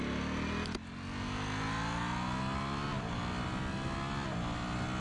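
Ducati Streetfighter V4 Lamborghini's V4 engine accelerating under way, on its stock catalysed and muffled exhaust: the pitch rises, drops at an upshift about three seconds in, rises again and drops at a second upshift about four and a half seconds in, then holds steady. A sharp click about a second in.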